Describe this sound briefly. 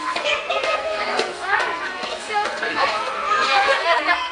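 Many people talking at once, a hubbub of overlapping voices with no single speaker standing out.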